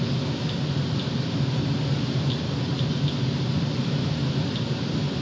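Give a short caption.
Geiger counter clicking at random intervals as it counts radiation, the faint clicks coming irregularly over a steady hiss.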